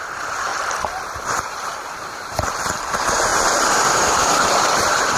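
Ocean surf washing onto the beach: a wash of waves that builds about two and a half seconds in and fades near the end. Two short clicks come before it.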